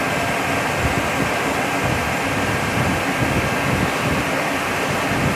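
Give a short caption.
Cylindrical grinder grinding a piston under flood coolant: a steady running noise from the grinding wheel on the metal, the machine's drives and the splashing coolant, with a faint steady whine through it.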